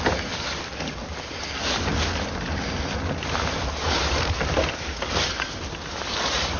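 Mountain bike riding a wet forest trail: steady wind rumble on the microphone over the rolling noise of the tyres, with scattered clicks and rattles as the bike goes over boardwalk planks and bumps.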